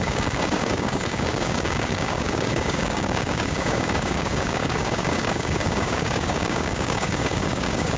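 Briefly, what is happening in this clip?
Steady, dense aircraft engine noise, with a thin high whine running through it.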